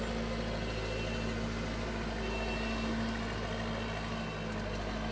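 Escorts Digmax-II backhoe loader's diesel engine running steadily under load while the machine moves in reverse, its reversing alarm beeping about once every second and a half.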